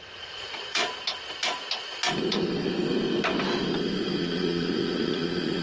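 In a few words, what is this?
knife chopping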